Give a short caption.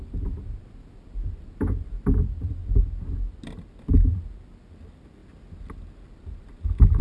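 Water splashing and sloshing around kayaks on calm sea.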